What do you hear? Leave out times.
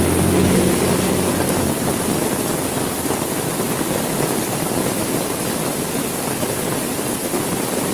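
Heavy rain beating steadily on window glass.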